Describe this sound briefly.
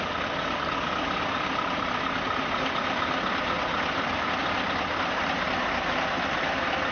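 Steady drone of a lorry engine running, mixed with wind rumble on the microphone.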